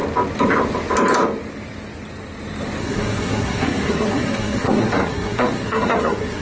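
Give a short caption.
Metal clanks and clinks of a steel outrigger beam lock pin and its chain being worked loose on a Terex AC250-1 mobile crane, a few sharp knocks at a time with some short metallic ringing. Under them runs a steady engine idle.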